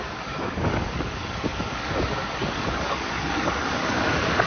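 Wind rushing over the microphone of a moving motorcycle, over a steady low engine rumble.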